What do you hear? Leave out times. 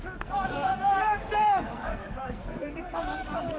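Rugby league sideline voices: spectators and players shouting and calling, several at once and overlapping.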